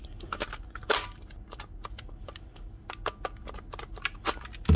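Clicks, taps and light knocks of plastic cordless drill parts being handled on a workbench, with a sharper click about a second in and a heavier knock near the end.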